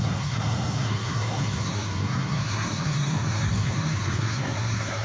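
1985 Ford F250 pickup's engine idling steadily at the start of a truck pull, its note dropping slightly about three and a half seconds in, over an even background hiss.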